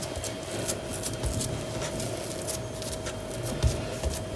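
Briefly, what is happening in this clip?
Hands rolling and pressing a log of semolina makrout dough around its date filling on a countertop: faint soft rubbing and light taps.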